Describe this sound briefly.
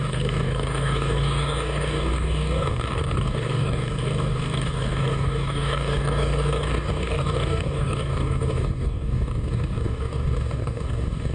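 Sport motorcycle engine heard from an onboard camera on a track lap, with steady wind noise. The engine note rises and falls with the throttle.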